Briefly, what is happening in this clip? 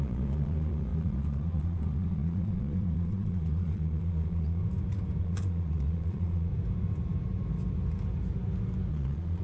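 Cabin noise of an Embraer 175 jet slowing after touchdown: a steady low rumble from its twin GE CF34 turbofans and the landing gear rolling on the runway, easing gradually as the aircraft decelerates and turns off.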